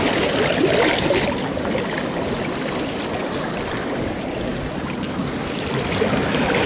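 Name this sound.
waves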